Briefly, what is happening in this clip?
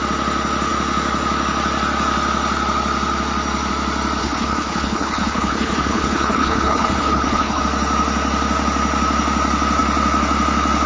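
2010 Cummins ISB 6.7-litre inline-six diesel engine running out of the truck, idling steadily while its oil pressure is shown on a gauge.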